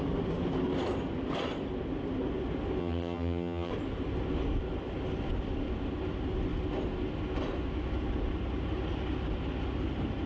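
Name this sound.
diesel locomotive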